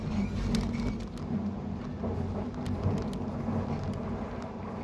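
John Deere 350G excavator's diesel engine running under load, heard from inside the cab as a steady hum and rumble, with scattered knocks and clatter from the machine at work as it handles rip rap rock.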